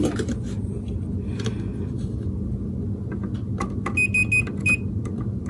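A multimeter's continuity beeper: a few short, broken high beeps about four seconds in as the test probes touch the board, then a steady tone from about five and a half seconds in, showing continuity across the freshly soldered connection.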